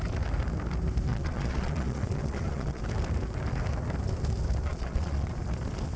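Wind buffeting the microphone with a heavy, steady low rumble, over surf washing and small waves breaking in the shallows.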